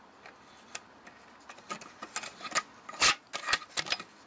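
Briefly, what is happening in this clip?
A steel tape measure and carpenter's pencil being handled against a rimu rifle-stock blank.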